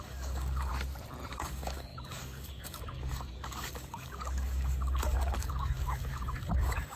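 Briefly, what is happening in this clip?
Ducks quacking now and then on the pond, over a patchy low rumble and scattered sharp clicks.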